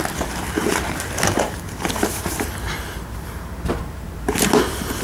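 Food packaging being handled and rummaged through: rustling and crinkling with scattered sharp clicks, loudest in a short cluster about a second in and another near the end.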